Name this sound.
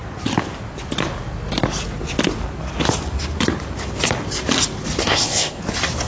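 footsteps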